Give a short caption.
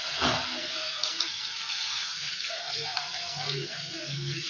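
Marinated chicken kebab pieces deep-frying in hot oil in a kadai.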